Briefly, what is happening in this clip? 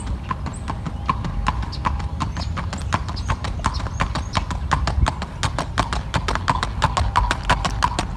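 Hoofbeats of a gaited horse moving at a quick, even pace.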